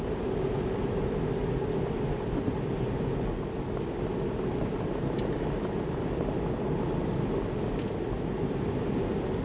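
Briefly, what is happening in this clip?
Steady tyre and road noise from a Tesla driving on wet pavement, heard from inside the cabin.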